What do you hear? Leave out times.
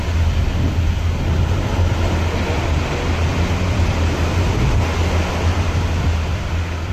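Small waves washing onto a sandy beach in a steady wash of surf that swells gently now and then, over a low rumble of wind on the microphone.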